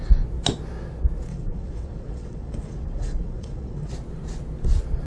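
Butter knife spreading softened butter over rolled-out dough: soft scraping strokes, with a sharp tap just under a second in and another near the end.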